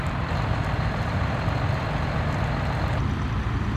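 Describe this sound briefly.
Tractor engines running under load while pulling reversible ploughs through stubble, heard in several short cuts. A steady drone grows louder.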